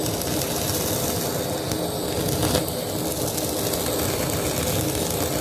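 Handheld kitchen blowtorch burning with a steady hiss as its flame sears the skin of fish nigiri. The hiss stops abruptly just before the end.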